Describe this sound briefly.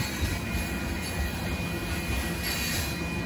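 Freight train's open-top hopper cars rolling past: a steady rumble of steel wheels on rail.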